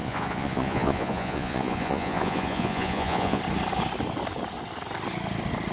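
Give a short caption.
Motorcycle engine running on the move, with wind rushing over the microphone.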